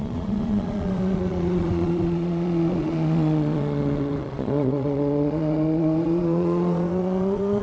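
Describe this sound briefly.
Kawasaki ZX-25R's 249 cc inline-four engine running under way.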